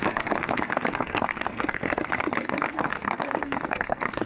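Audience applauding: many people clapping hands in a dense, close stream of claps.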